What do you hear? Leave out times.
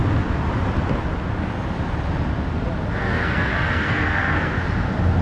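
City street ambience heard while walking along the footpath: steady traffic noise from passing cars.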